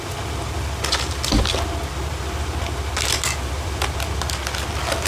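Scattered light clicks and crinkles of hands handling and opening a plastic packet holding a knitted glove.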